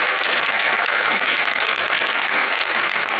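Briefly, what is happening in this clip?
Large audience applauding steadily in a cinema auditorium: dense, continuous clapping, with a few voices faintly beneath it.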